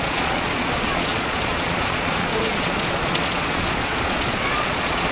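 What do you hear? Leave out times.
Heavy rain falling steadily on corrugated metal roofing and sheet fences, with a dense patter of drops and runoff pouring off the roof edge.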